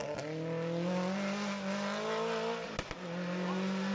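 Rally car engine accelerating hard, its pitch climbing steadily. About three seconds in comes a sharp crack and a slight drop in pitch, like an upshift, and then it runs on high.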